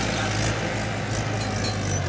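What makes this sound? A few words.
tractor engine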